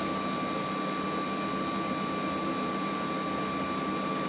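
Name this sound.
machine hum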